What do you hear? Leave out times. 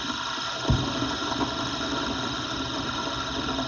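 A small spinning toy whirring steadily on a tabletop.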